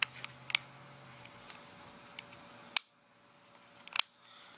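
Several sharp plastic clicks from the safety switch of a Daisy 15XT CO2 BB pistol being worked back and forth; the loudest click comes about three seconds in, with another about a second later.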